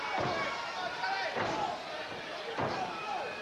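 Three thuds of blows landing in a pro-wrestling corner brawl, spaced a little over a second apart, over a steady arena crowd din.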